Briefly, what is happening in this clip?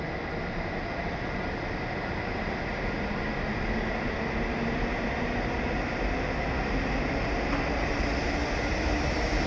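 E7 series Shinkansen train pulling out of the station and accelerating. Several tones of its motor whine climb slowly in pitch over a low running rumble, growing louder as it gathers speed.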